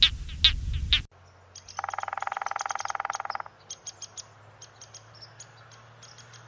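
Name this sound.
woodpecker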